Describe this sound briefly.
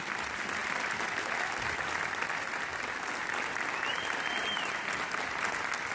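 Audience applauding steadily.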